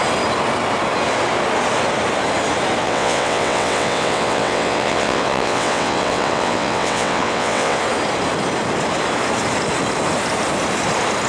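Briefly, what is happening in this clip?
A freight train of empty autorack cars rolling past on the track: a loud, steady rumble of steel wheels on the rails.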